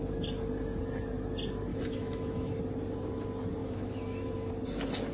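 Outdoor ambience with a steady hum and a few short bird chirps. A sharp knock comes about four and a half seconds in, followed by a quick run of short falling chirps.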